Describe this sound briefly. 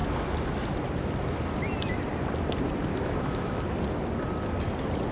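Steady wash of moving water and wind, with scattered faint clicks.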